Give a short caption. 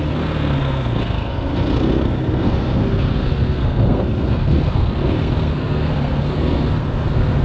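2018 KTM 500 EXC-F's single-cylinder four-stroke engine running as the bike is ridden along a dirt trail, its pitch rising and falling with throttle and gear changes.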